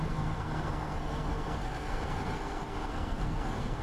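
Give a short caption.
Triumph Trident 660's inline three-cylinder engine running under way. Its pitch rises and falls with throttle and gear changes, over a steady rush of wind and road noise.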